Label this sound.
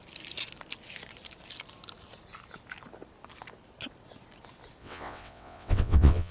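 dog chewing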